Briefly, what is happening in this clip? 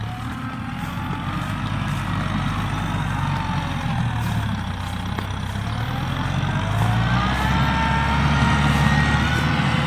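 Farm tractor engine running under load as it works through a muddy, flooded rice paddy.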